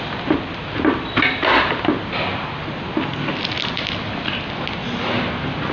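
Clear plastic visor of a flip-up motorcycle helmet being worked on its pivot: a run of sharp plastic clicks, the loudest about one and a half seconds in, then a few lighter ticks.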